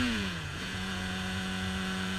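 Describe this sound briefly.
Honda CBR600RR inline-four engine running at highway speed under heavy wind noise on the camera microphone.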